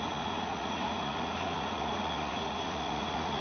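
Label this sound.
tractor engine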